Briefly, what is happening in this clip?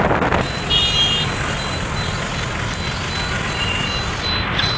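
Wind rushing over the microphone of a moving motorbike in city traffic.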